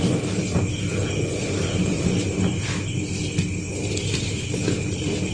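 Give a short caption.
Hands crushing and crumbling blocks of dyed gym chalk into powder: soft crumbly crunches with a few sharper crackles, the chalk still not fully dried from dyeing. A steady high-pitched tone runs underneath.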